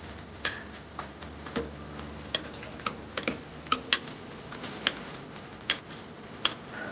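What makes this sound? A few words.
spoon and pot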